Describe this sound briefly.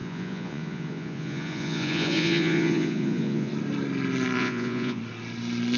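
Straight-piped, tuned 5.9 Cummins turbo-diesel in a Dodge Ram 2500 revving hard while the truck spins donuts.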